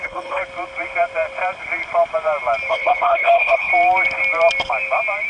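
A ham station's voice received over single-sideband on the 10-metre band, coming from the Elecraft KX3 transceiver's speaker: thin, narrow-sounding speech with a steady whistle under it that stops near the end.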